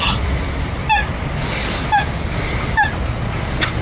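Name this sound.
coot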